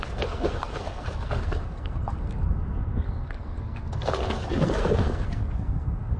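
Water splashing and sloshing close by as a hooked coho salmon thrashes at the surface near the bank, with a louder splash about four seconds in.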